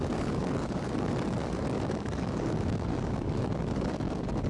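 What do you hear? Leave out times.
Kawasaki KLR650's single-cylinder engine running steadily while the motorcycle is ridden, with wind rushing heavily over the helmet-mounted microphone.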